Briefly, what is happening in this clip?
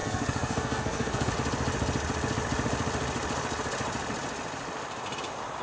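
Honda C90's small air-cooled four-stroke single-cylinder engine running steadily after a cold start, running again now that the carburettor has been cleaned and a sticking float needle freed.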